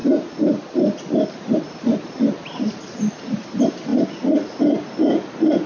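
Howler monkey calling in a steady run of low, rhythmic grunts, about two or three a second, dropping softer a little past the middle and then growing louder again. Faint bird chirps sound above it.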